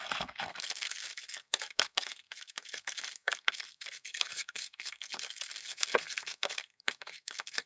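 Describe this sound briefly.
Plastic spatula stirring fluffy slime mixture in a plastic tub.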